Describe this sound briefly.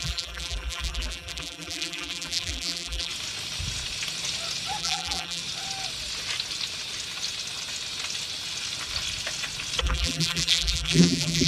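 Eggplant omelette (tortang talong) frying in hot oil in a wok over a wood fire: steady sizzling with dense fine crackles.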